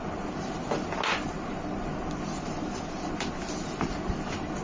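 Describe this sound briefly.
Small clicks and taps of the parts of a Daiwa Seiko Coronet 5 direct-drive reel being handled and fitted together.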